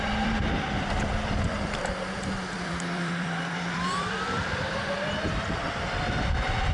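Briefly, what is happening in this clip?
E-bike riding along in a breeze: wind rumble on the action camera's microphone.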